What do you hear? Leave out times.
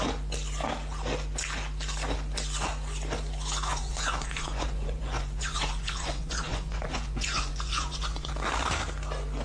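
Close-miked biting and chewing of frozen shaved ice balls: dense, irregular crunching and crackling throughout, over a steady low hum.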